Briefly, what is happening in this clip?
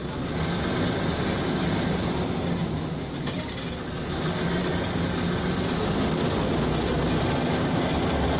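Inside a LiAZ-5292.22 low-floor city bus on the move: a steady low diesel engine drone with road and body rattle noise.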